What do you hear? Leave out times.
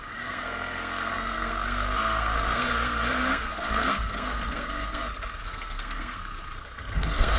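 Dirt bike engine revving up and down on a rocky singletrack climb.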